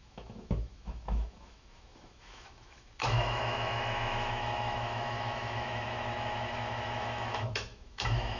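A shaper power feeder's quarter-horsepower electric motor is switched on with a click about three seconds in. It then runs with a steady hum, driving the newly fitted feed wheels through its slower replacement gears. Near the end the hum cuts out for a moment with a click and starts up again; a few light clicks and knocks of handling come before it starts.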